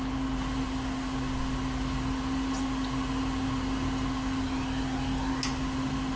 Poznan, living room - radiator language when set to 4
radiator makes a whole array of sounds - a high pitched whine, modulated swoosh, squirts and cracks + you get to hear evening rumble form other apartments.